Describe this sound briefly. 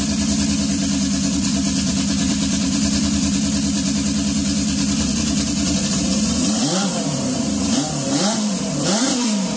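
Turbocharged Honda CB750 SOHC inline-four engine idling steadily.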